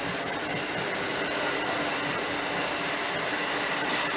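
Amtrak Acela Express trainset passing at speed: a steady rush of wheels on rail with a low hum and faint scattered clicks.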